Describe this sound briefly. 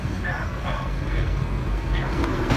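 Front-loading refuse truck's diesel engine running as it moves off slowly, a steady low rumble.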